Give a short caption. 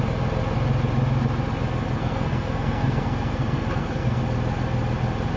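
1992 Ford Explorer's 4.0-litre V6 idling steadily, heard close to the exhaust tailpipe.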